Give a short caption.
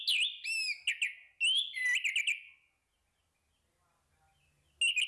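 Orange-headed thrush singing.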